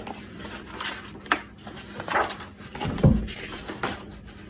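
Hardcover picture book being opened and its pages turned: a few soft paper rustles and light taps, with a soft low thump about three seconds in.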